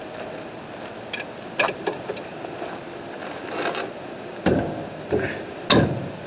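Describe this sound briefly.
Ratchet wrench with an 11/16-inch socket loosening rusted brake caliper mounting-bracket bolts.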